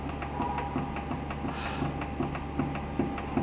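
A low steady hum with many faint, light ticks scattered through it.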